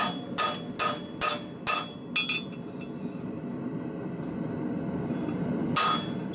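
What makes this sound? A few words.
hammer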